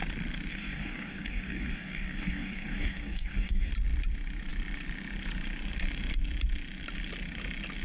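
Sharp, ringing clinks of a hammer knocking at oyster shells: four quick strikes about a third of the way in, then three more about two seconds later. A steady low rumble runs underneath.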